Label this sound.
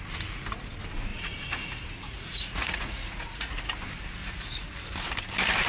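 rustling foliage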